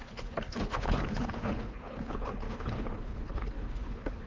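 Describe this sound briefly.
Mountain bike, a Mondraker Crafty electric enduro bike, riding a rough trail: tyres on dirt and stones, with many sharp rattles and knocks from the bike over bumps and wind rumbling on the microphone.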